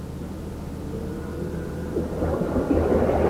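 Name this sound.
truck engine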